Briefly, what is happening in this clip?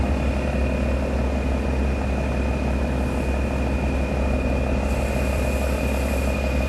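Fishing boat's engine running steadily, a low even hum with a thin steady whine above it, while the net is hauled aboard.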